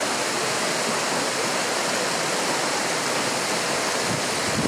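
Water pouring over a low stepped weir in a small stream: a steady, even rushing.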